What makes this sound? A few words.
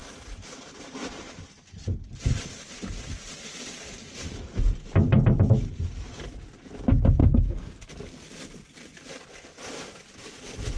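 human voice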